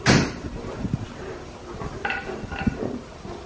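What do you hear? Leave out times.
Several dogs moving on a tile floor.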